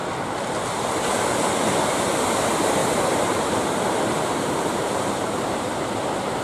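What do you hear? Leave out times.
Heavy ocean surf breaking continuously.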